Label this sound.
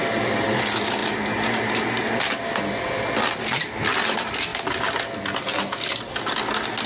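vacuum cleaner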